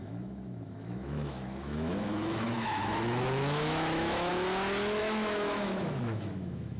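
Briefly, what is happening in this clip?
Dodge Viper's V10 revving in short blips.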